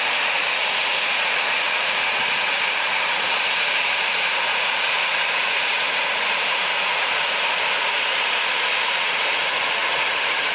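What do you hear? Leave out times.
Jet engines of a British Airways Airbus A320-family airliner on its landing roll just after touchdown.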